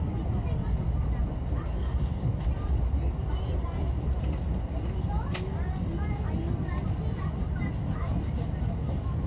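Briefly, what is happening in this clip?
Steady low rumble of a Mugunghwa-ho passenger train running along the track, heard from inside the carriage.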